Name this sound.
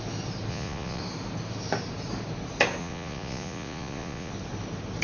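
spatula and wok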